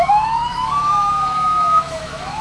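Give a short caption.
Several fire engine sirens sounding at once, their wails overlapping as each rises and falls in pitch, with short bursts of rapid yelp. Truck engines run underneath.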